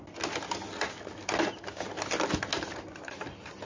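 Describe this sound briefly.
Cardboard retail box with a clear plastic window being picked up and handled, crinkling and tapping under the fingers in two bouts.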